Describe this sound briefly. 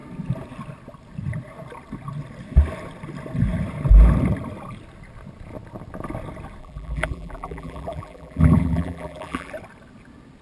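Muffled water sloshing and gurgling heard underwater through a camera housing, with irregular low thumps and knocks.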